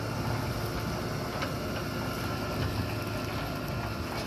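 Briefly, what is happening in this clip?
Tractor engine running under load while pulling a subsoiler through stubble soil: a steady low drone that slowly fades as the tractor moves away.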